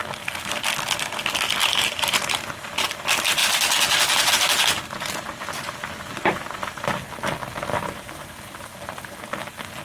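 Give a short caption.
Plastic ramen seasoning sachets crinkling and being torn open, in irregular bursts of crisp crackles and sharp clicks, the longest burst near the two-thirds mark. Underneath, a steady low hiss of the pot cooking on the stove.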